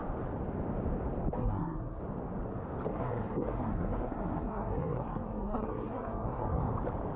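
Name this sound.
wind and surf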